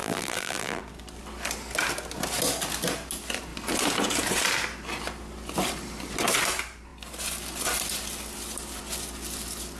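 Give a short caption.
Food packaging being handled: plastic bag and clamshell salad tub crinkling in irregular bursts as greens are picked out.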